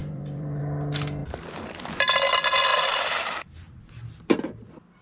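Metal clinks and scrapes from a wire storage rack and a small cheap pot being handled over a hot plate. There is a steady hum for the first second and a half, and a louder rattling rush lasting over a second near the middle, with a single sharp click near the end.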